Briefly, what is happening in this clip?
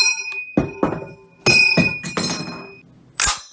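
Rifle bolts and actions worked by hand, giving a run of sharp metal clicks and clacks as empty en-bloc clips drop or spring out of the magazines.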